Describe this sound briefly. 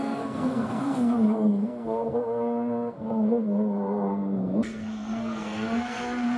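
Citroën Saxo A6 rally car's four-cylinder engine revving hard on a tarmac stage. Its pitch repeatedly climbs and drops as it shifts gear and lifts off for corners.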